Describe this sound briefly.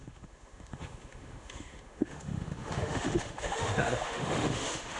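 Shallow river water sloshing and splashing around legs wading through it, with wind buffeting the microphone.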